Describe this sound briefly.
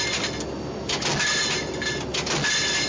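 Steady drone of the AC-130U gunship's four Allison T56 turboprop engines and propellers, heard inside the cabin, with a low hum running underneath.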